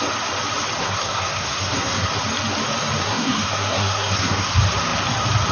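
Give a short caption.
Kofta curry simmering in a frying pan as its gravy cooks down: a steady bubbling hiss with a few sharp pops.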